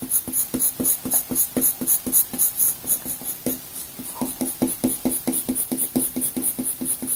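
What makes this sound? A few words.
coloured pencil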